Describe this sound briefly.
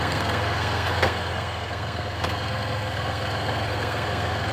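Motorcycle engine running steadily at low revs, with no change in pitch.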